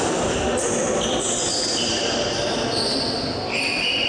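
Steady, echoing sports-hall noise: indistinct chatter of people mixed with the general din of the large gym.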